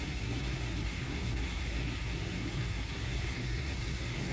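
A steady low rumble with hiss, like a machine or traffic running in the background.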